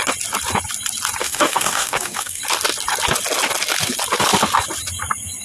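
Shiny gift wrap crinkling and tearing as a present is unwrapped by hand: a dense crackle that dies down about four and a half seconds in.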